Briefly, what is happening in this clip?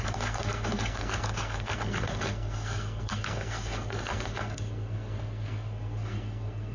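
Wire whisk beating pancake batter in a bowl.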